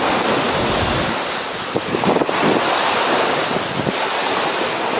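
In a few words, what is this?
ocean waves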